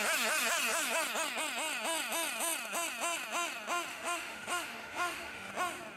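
BG Engines Fusion nitro engine in a 1/8-scale RC buggy, idling steadily for about half a second, then revving up and down in quick throttle blips, about two a second, as the buggy drives off and the sound grows fainter. The engine is being run in during break-in.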